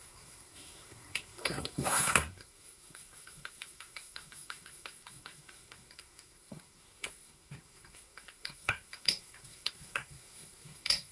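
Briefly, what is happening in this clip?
Wooden rolling pin working a stuffed potato paratha on a granite countertop.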